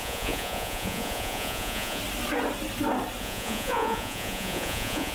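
Steady hiss of a gas wok burner mixed with tap water pouring into a pot, with a few short higher sounds in the middle.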